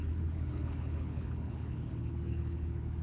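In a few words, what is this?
forklift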